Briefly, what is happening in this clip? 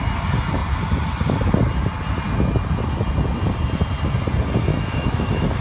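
Jet airliner engines running with a steady roar and a faint whine as the airliners move on the runway and taxiway, with gusty wind buffeting the microphone.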